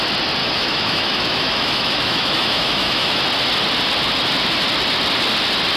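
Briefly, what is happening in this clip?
Waterfall pouring.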